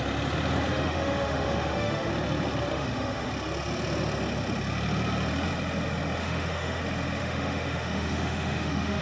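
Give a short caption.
Sonalika DI-50 RX tractor's diesel engine running steadily under load as it pulls a rotary tiller through flooded, muddy ground, with the tiller churning mud and water.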